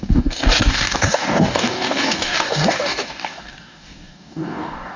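A bowfin (mudfish) thrashing and splashing at the water's surface while it is held and unhooked. There are about three seconds of busy splashing, which die away after about three seconds.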